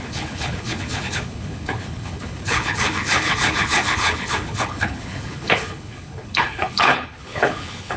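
A chisel scraping old dried glue off the mitred end grain of a wooden board in rapid repeated strokes, strongest in the middle. A few sharp wooden knocks follow near the end as boards are set down on the workbench.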